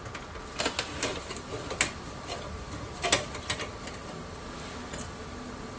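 A handful of faint, irregular clicks and ticks from a small screwdriver working the screws that hold a circuit board in a Sony PMW-EX1 camcorder's metal chassis.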